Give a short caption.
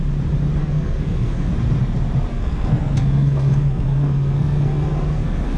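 Toyota Tacoma pickup's engine running as the truck drives slowly over a rocky dirt track, heard from a camera on the hood.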